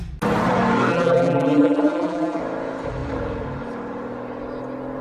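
Car engine sound revving up: it cuts in abruptly about half a second in, rises in pitch for about a second, then runs on at a steady pitch.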